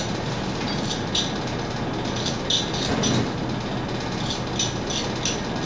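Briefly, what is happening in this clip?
Bunsen burner being lit with a flint striker: several irregular scraping clicks as the striker is squeezed.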